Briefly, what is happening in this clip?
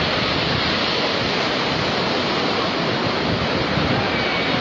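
Sea surf breaking steadily on a beach, with wind buffeting the microphone in a few low gusts.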